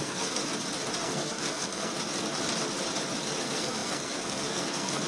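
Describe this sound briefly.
Heavy rain falling on a roof, heard from inside the room beneath it: a dense, even patter of countless drops with no let-up.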